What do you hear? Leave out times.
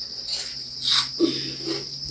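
Close-up eating sounds of spicy puffed cheese-ball snacks: scattered sharp crunches and mouth clicks as they are bitten and chewed, over a steady high-pitched hiss.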